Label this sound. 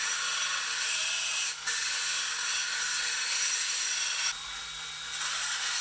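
belt grinder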